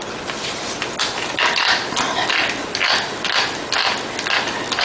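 Chuck key turning the scroll of a 4-inch three-jaw scroll chuck, running the three jaws in: a run of short clicks and scrapes, about two a second, starting about a second in. The scroll runs a little rough, which the owner puts down to internal edges that are not machined perfectly.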